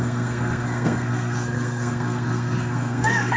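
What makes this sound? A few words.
rooster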